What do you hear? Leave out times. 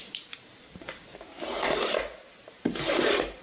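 Plastic shrink wrap on a sealed box of trading cards being handled and cut: scattered light clicks and scrapes.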